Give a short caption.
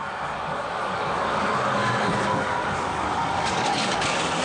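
Croydon Tramlink Bombardier CR4000 tram running past close by on street track: a rolling noise swells and a whine slowly falls in pitch as it goes, with a few sharp clacks. Road traffic follows.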